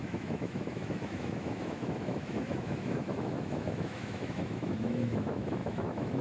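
Wind buffeting the microphone over the steady wash of small sea waves breaking on a sandy shore.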